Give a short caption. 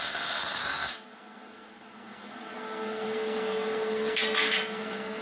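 Cigweld WeldSkill 185 gas-shielded MIG welder arc welding steel.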